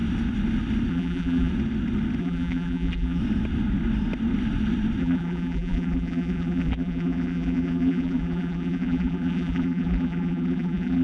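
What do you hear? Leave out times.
Steady wind and tyre rumble from a time-trial bicycle riding fast on asphalt, picked up by a GoPro mounted on the bike, with a constant low hum.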